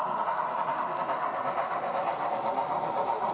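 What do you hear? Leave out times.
HO-scale model train rolling past on the layout track, its passenger cars and caboose making a steady running noise.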